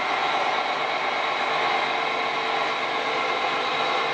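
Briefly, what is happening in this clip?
Mobile crane's engine running steadily while it holds the turntable on its slings: a constant drone and hiss with no breaks, thin in the bass.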